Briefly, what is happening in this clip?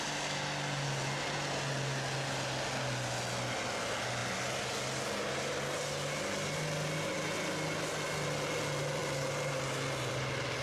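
Allis-Chalmers D21 classic super stock pulling tractor's turbocharged diesel engine running at full power, dragging the weight-transfer sled down the track. A loud, steady engine note that shifts slightly in pitch a few times.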